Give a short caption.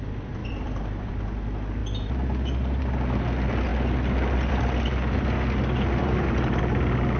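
Kubota KX121-3 mini excavator's diesel engine running steadily as the machine tracks along.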